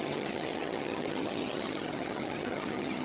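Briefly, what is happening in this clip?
Small sea surf breaking and foam washing up and back over a sandy beach, a steady rushing wash with three louder surges.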